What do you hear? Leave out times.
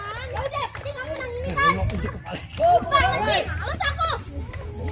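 Children's voices outdoors: girls talking and calling out over one another as they play, with a steady low hum underneath.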